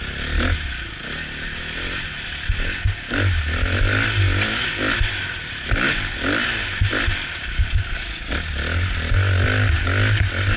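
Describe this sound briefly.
KTM 350 EXC-F enduro motorcycle's single-cylinder four-stroke engine being ridden hard on a rough forest trail, revving up and down with the throttle. Knocks and rattles come from the bike over roots and bumps.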